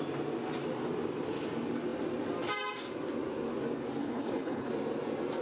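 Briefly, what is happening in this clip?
A steady, loud droning hum.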